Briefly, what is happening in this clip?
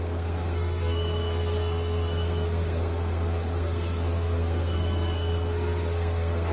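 A machine running steadily.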